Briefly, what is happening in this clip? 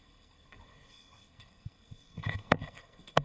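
Sport-fishing boat at sea: a steady low wash of wind and water, broken by knocks and bumps from the boat.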